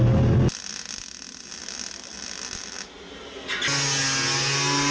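A loud car engine cuts off abruptly under a second in, followed by a quieter stretch of fine, rapid mechanical clicking. From about four seconds in, an angle grinder runs steadily against sheet metal.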